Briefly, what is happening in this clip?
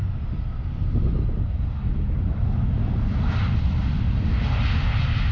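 Jet engines of a landing Airbus A320-214 (CFM56 turbofans) heard across the airfield during touchdown and rollout.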